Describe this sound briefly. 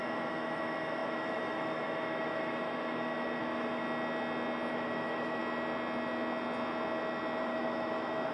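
Cabin noise inside a Boeing 737-900 airliner: a steady drone from its CFM56 turbofan engines and the airflow, several steady tones layered over an even rushing noise.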